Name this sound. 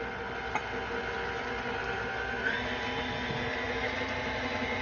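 stand mixer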